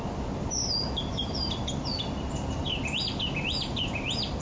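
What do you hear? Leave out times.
Several different small birds chirping and singing in a mixed early-morning chorus, with short calls and trills overlapping one another, over a steady low background rumble.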